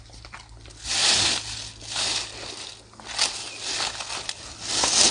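Crinkling and rustling in about five short bursts of a second or less, as of something being handled.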